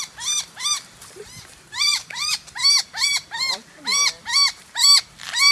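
A little dog yapping in short, sharp barks, evenly repeated about three times a second, with a brief pause about a second in, at a small bird that is swooping it.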